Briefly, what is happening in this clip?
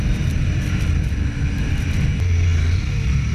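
Snowmobile engine running under throttle while riding.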